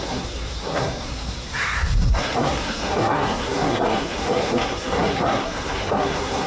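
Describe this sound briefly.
Open-end spanner loosening the mounting bolt of a car horn.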